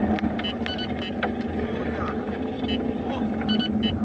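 Driving noise from inside a car at highway speed: a steady engine and road drone, with scattered sharp clicks and a few short high beeps.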